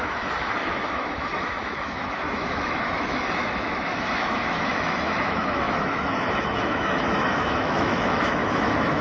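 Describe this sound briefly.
Loud, steady rushing jet noise from a formation of Aermacchi MB-339 jet trainers flying overhead.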